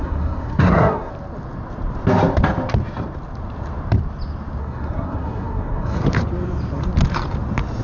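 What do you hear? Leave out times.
Pneumatic roofing nailer firing irregular sharp shots as asphalt shingles are nailed down.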